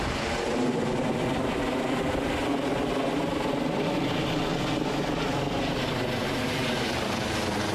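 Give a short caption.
MH-65 Dolphin helicopter hovering close overhead during a basket hoist, its rotor and engine noise loud and steady. A stack of tones in the sound wavers up and down in pitch several times.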